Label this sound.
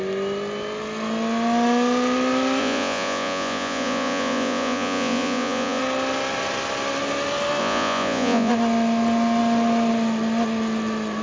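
motorcycle engine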